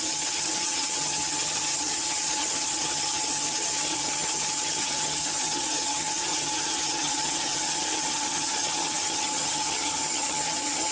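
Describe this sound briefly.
Pneumatic grain conveyor running: a loud, steady rush of air like a big vacuum.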